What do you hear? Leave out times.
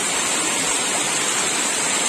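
Small mountain-river waterfall pouring over stepped rock ledges into a pool: a steady rush of falling water.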